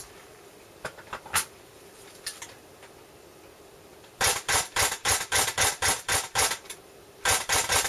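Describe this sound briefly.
ICS M1 Garand electric airsoft gun (AEG) firing.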